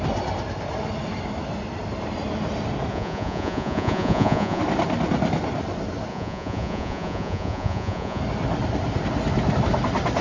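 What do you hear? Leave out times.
Freight train cars, mostly autoracks, rolling past on the track.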